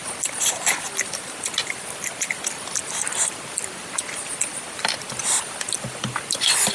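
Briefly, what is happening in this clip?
Close-up eating sounds: fish curry and rice eaten by hand, with wet chewing, mouth clicks and lip smacks.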